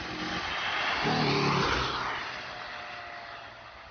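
Opel Tigra 1.4 16V, with its naturally aspirated four-cylinder engine, driving past: engine note and tyre noise build as it approaches, are loudest about one and a half seconds in, then drop in pitch and fade as the car moves away.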